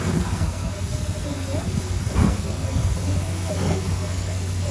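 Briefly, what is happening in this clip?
JNR Class C11 steam tank locomotive (C11 325) pulling away with a train.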